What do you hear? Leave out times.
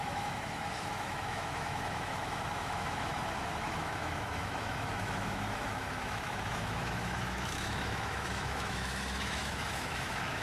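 Tractor engines running steadily.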